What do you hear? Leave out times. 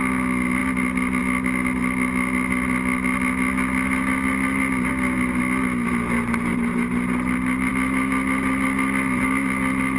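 Sport motorcycle engine running at a fairly steady pitch, with rushing wind noise, heard from a camera mounted on the bike.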